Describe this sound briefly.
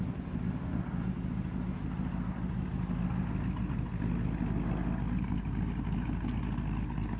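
A 1955 Chevrolet Bel Air's 350 V8 with a four-barrel carburettor and Ram Horn exhaust idling steadily, heard out of the tailpipes.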